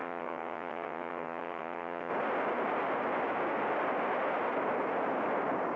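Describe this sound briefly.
A large waterfall's falling water.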